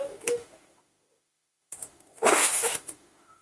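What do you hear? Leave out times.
Thin disposable rubber gloves being pulled and stretched onto the hands: a run of quick rubbery rustles and snaps.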